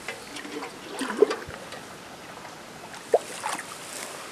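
A metal cooking pot dipped into still water and filled, giving a few soft gurgles and small splashes.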